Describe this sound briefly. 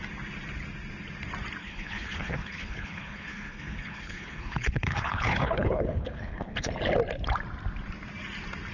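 Water sloshing and splashing around a camera held at the surface, with several louder splashes. After a cut, underwater audio: a dense, steady rush of scuba bubbles with two brief hisses.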